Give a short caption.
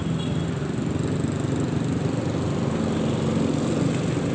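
A motorcycle engine running steadily while riding, heard from on the bike.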